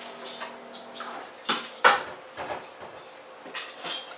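Light clicks and knocks of objects being handled, the sharpest a single knock about one and a half seconds in, over a faint steady hum.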